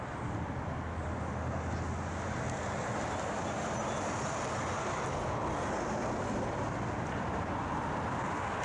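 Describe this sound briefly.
Norfolk Southern freight train passing.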